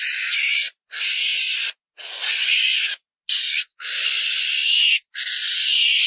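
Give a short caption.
Ferret-badger lure call.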